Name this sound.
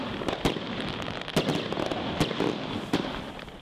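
fireworks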